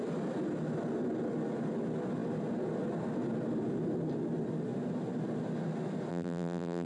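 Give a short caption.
Steady, loud engine and traffic noise with no break or change.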